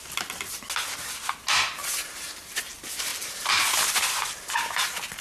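Paper shop towel rubbing and scrubbing over a plastic ride-on toy body panel in irregular strokes, wiping off sticker glue residue with solvent, with a few light knocks and scrapes as the plastic panels are handled on a steel workbench; loudest about one and a half and three and a half seconds in.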